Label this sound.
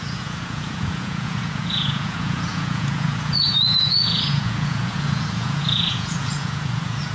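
animal call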